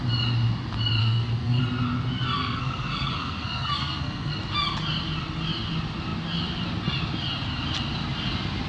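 Street sound: a low, steady engine hum with short high chirps repeating every half second or so.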